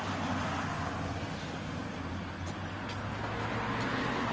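Steady road traffic noise, with a few faint short ticks in the second half.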